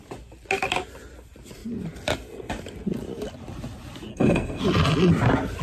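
Toy packaging being handled as parts are clipped out: a few sharp clicks, then rustling from about four seconds in.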